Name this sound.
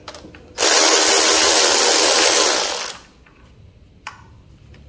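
vacuum cleaner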